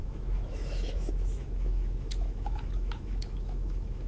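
Close-up eating sounds of someone chewing cooked lobster meat picked from the claw. A short breathy rush comes about a second in, then several small sharp clicks.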